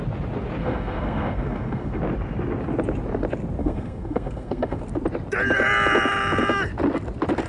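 Horses galloping: a rapid, dense drumming of hoofbeats on the ground. Past the halfway point one horse whinnies for about a second and a half.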